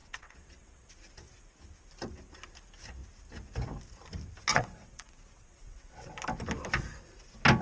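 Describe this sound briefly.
Irregular knocks, clunks and scraping of hands and tools working in the front coil spring seat of a Chevy P30 truck chassis, freeing something caked in road grime.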